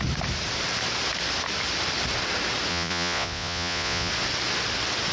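Tropical-storm rain falling heavily in a steady hiss, with a few sharp ticks scattered through it.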